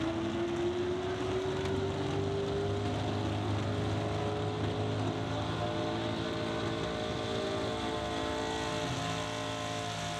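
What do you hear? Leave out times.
Super stock 4x4 pulling truck's engine running hard at high revs while dragging the weight sled.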